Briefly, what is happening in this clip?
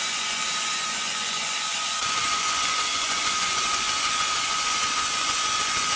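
Industrial band sawmill running, its blade cutting a large log lengthwise: a steady dense mechanical noise.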